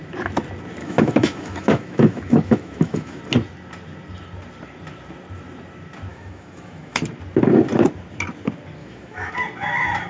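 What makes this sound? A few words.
hand tools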